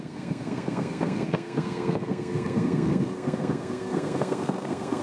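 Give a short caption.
Outboard motor running at speed while towing a water skier, under a dense rush of wind buffeting the microphone and churning wake.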